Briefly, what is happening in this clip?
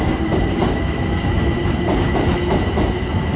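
A train passing, its wheels squealing with a steady high tone and clicking over rail joints.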